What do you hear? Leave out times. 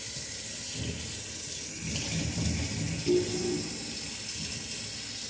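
Kitchen faucet running steadily, its stream splashing through a plastic mesh blower-motor filter into a stainless steel sink as the dust is rinsed out with cold water.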